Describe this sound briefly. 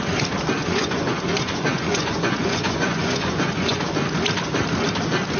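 Automatic laminated bubble mailer bag making machine running: a dense, steady mechanical clatter of many rapid clicks.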